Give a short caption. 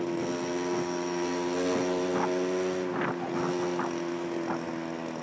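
Go-Ped gas scooter's small two-stroke engine running at a steady cruising pitch while riding.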